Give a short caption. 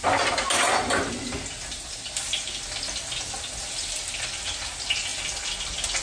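Potatoes frying in hot mustard oil in a kadai: a steady sizzle, with a wooden spatula scraping and turning them in the pan.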